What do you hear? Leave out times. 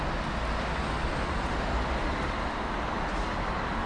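Steady hum of road traffic on a city street, with a low rumble underneath.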